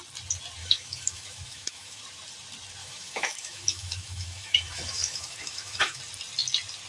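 Cornflour-coated chicken pieces shallow-frying in hot oil in a pan: scattered sizzling pops and crackles, with a few louder crackles as more pieces go in.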